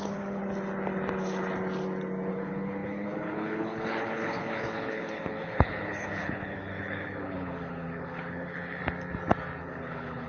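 Engine and propeller of a fixed-wing reconnaissance drone droning overhead, a steady hum whose pitch wavers slowly and drops about seven and a half seconds in. A few sharp clicks, the loudest about five and a half and nine and a half seconds in.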